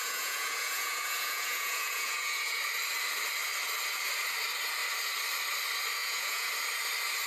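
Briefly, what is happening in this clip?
Steam hissing steadily from the Sentinel S4 steam waggon's vertical boiler while it is in steam.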